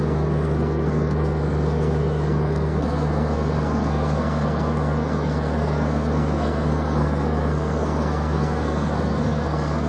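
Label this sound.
train engine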